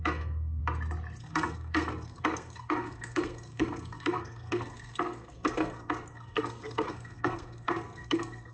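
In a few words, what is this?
pouring water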